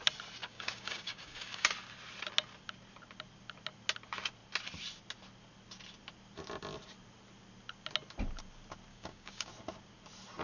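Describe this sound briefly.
A sheet of origami paper being folded by hand on a tabletop: irregular crinkling and rustling as the paper is handled and creases are pressed flat.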